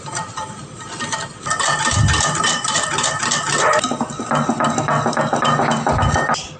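Wire whisk beating a thin cake batter in a glass bowl, the wires clicking and scraping rapidly against the bowl. It starts about one and a half seconds in and stops abruptly near the end.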